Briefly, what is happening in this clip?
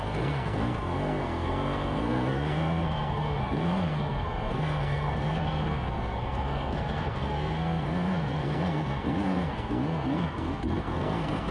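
Husqvarna TE 300i two-stroke dirt bike engine, heard close up from the front fender, revving up and down continuously as the rider works the throttle on and off along the trail.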